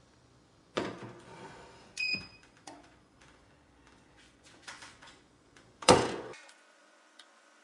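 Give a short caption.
Clamshell heat press being clamped shut and opened again: clunks and thuds from the handle and the heavy upper platen.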